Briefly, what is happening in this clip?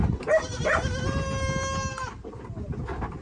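Goat bleating.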